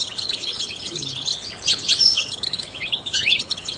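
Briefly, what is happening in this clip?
European goldfinch singing: a continuous run of quick, twittering chirps and short trills with rapid up-and-down pitch slides.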